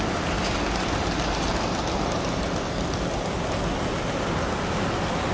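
HO scale model train running on the layout's track: a steady rolling rumble and fine clatter of small wheels on rail, over the background noise of a busy exhibition hall.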